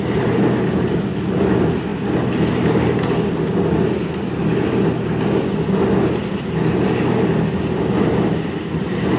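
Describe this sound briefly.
Concrete mixer running steadily, its drum turning with a constant hum, with scrapes and clinks of crushed stone being scooped into buckets over it.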